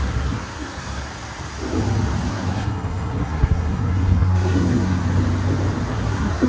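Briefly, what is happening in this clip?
Road traffic noise at a city intersection.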